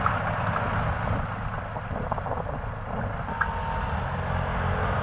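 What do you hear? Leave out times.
Steady road traffic noise, with the low hum of vehicle engines running slowly while waiting at the lights.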